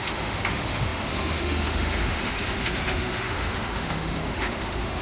Soundscapes > Urban
Bus arriving 3 7
Where: Tampere Keskusta What: Sound of bus arriving at a bus stop Where: At a bus stop in the morning in a calm weather Method: Iphone 15 pro max voice recorder Purpose: Binary classification of sounds in an audio clip